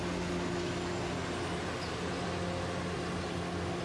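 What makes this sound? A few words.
locomotive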